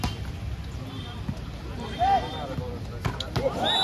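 A volleyball struck hard by hand on a serve about a quarter second in, then two more sharp hits of the ball close together near the end as the rally is played, over low crowd chatter.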